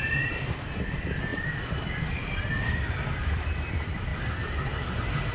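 White-water rapids rushing and splashing around a round river raft, with a heavy low rumble and a string of faint short squeaks that rise in pitch, about one a second.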